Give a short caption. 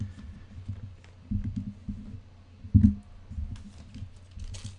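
A few soft knocks.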